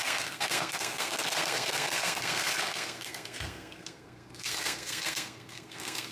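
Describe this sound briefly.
A plastic tortilla chip bag crinkling and the chips inside rustling and crackling as they are handled and taken out by the handful, in irregular bursts of sharp crackles.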